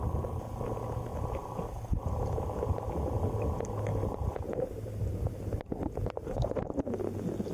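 Muffled water rumble and sloshing picked up by a camera held underwater, with a faint steady hum. From about five and a half seconds in come a run of sharp knocks and clicks as the camera housing is moved about in the water.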